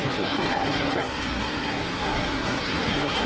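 Steady low hum of an urban building site with faint distant voices. A man calls out loudly just before the end.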